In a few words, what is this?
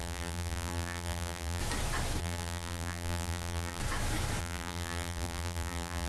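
tool handling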